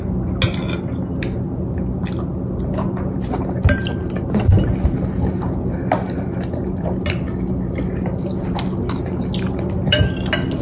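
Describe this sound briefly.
A metal spoon clinking and scraping against a ceramic plate now and then while someone eats, with chewing in between and a steady low hum underneath.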